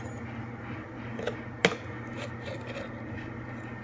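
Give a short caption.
Kitchen utensils handled on a counter.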